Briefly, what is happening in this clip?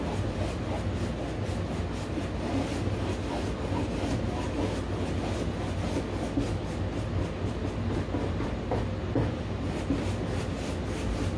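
A flat paintbrush is stroked back and forth across a canvas board, its bristles scratching and rubbing through wet acrylic paint.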